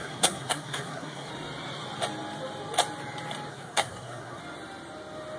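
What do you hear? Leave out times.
Plastic Rubik's cube being twisted by hand: scattered sharp clicks and clacks as its layers are turned, about eight at irregular intervals.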